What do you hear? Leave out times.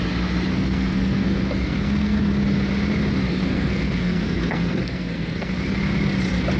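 A vehicle engine running steadily at a constant, slightly wavering pitch, with rumble from driving over a rough dirt road.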